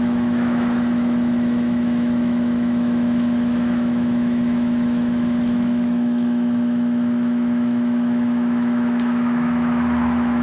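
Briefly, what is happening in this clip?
A steady low humming tone throughout. Beneath it is the faint, even hiss of a DHC2000 oxy-acetylene welding torch flame, which swells softly a few times as a thin steel sheet is gas-welded with filler rod.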